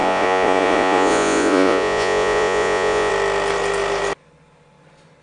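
Krups EA8260 espresso machine's pump running, pushing water through a newly fitted water filter and out of the steam nozzle into a jug to fill and rinse the filter. A steady hum with hiss that cuts off suddenly about four seconds in.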